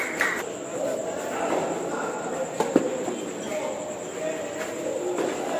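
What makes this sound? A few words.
tennis ball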